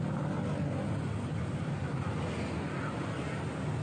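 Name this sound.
vehicle engine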